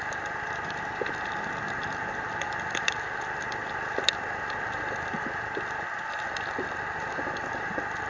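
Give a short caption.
Underwater ambience on a coral reef: a steady hiss with many small, irregular clicks and crackles, the crackle of snapping shrimp.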